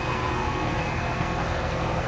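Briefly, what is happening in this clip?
Steady low mechanical drone of an idling engine, with an unchanging hum under it.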